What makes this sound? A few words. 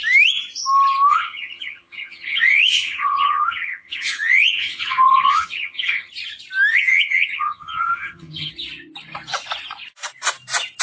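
parakeet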